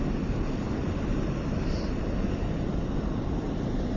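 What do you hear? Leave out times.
Steady rushing noise of water pouring over a low river dam's spillway, mixed with wind buffeting the microphone.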